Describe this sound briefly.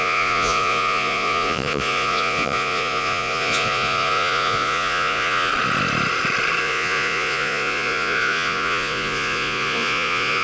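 Small electric drive motor of a 1/20-scale radio-controlled Damen Stan tug model running steadily, an even whine with no change in speed.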